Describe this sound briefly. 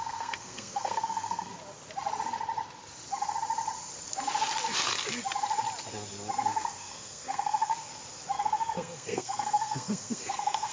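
A bird calling in the background: a long trilled note.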